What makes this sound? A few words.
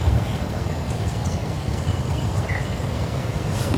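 bird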